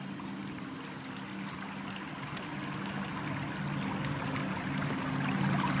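Electric trolling motor humming steadily, with water rushing and lapping around a small barrel pontoon boat, growing louder as the boat comes closer.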